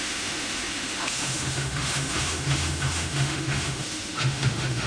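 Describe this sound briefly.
Fried lagman noodles sizzling in a hot wok over a high gas flame.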